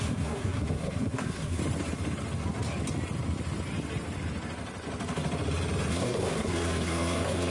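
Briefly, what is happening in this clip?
Bajaj Pulsar RS200's single-cylinder engine running on the move, heard from the rider's seat.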